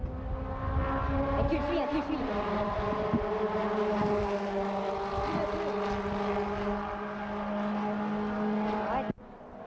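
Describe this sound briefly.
Racing car engines running at sustained high revs, a steady drone with slow slight rises and falls in pitch.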